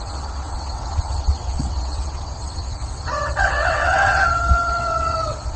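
A rooster crowing once, about halfway through: a rough opening followed by a long held note that falls slightly at the end.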